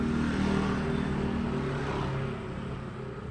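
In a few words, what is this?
motor scooter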